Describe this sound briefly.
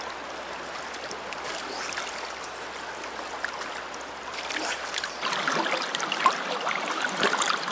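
River water running.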